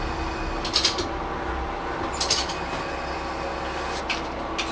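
Cab-end interior sound of a Chizu Express HOT3500-series diesel railcar running slowly: a steady low rumble and hum, with a few short sharp clicks spaced a second or two apart.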